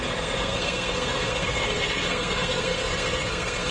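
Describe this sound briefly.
Ferguson TE20 tractor driving an A-LE 19 cordwood sawbench: the circular saw blade rasps through logs over the steady running of the tractor engine.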